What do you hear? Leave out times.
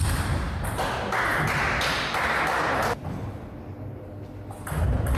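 Table tennis rally: the ball clicking sharply off the rackets and the table in quick succession.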